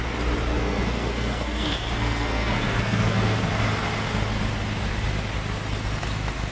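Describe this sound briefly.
Road traffic.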